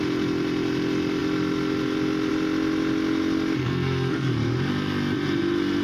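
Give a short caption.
2016 KTM Duke 390's single-cylinder engine running hard through a catalyst-delete exhaust, heard onboard while riding. The engine note holds fairly steady, drifting slowly in pitch, and dips and picks up again several times as speed changes.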